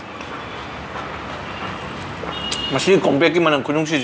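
A rushing noise like passing street traffic slowly builds over the first three seconds. From about three seconds in, a man speaks over it.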